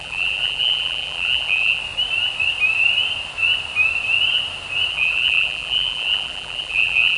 After almost a week of temperatures in the upper 50s/lower 60s, the temperature dropped and these Pseudacris crucifer chorus frogs became a little subdued by 12am on a Saturday night. For many years, this marsh has been one of several local sites for the state's annual frog and toad survey. From 1882-1902, this site bordered the roadbed for the Bear Lake & Eastern Railroad. Stereo mics (Audio-Technica, AT-822 & Aiwa CM-TS22), recorded via Sony MDs (MZ-NF810 & MZ-R700, pre-amps) and Tascam DR-60DmkII.
24 April 2016, 00:01